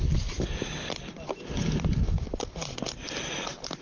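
Sharp clicks and crackles of a small plastic bait tub filled with sawdust being handled and its lid worked open by hand, scattered irregularly.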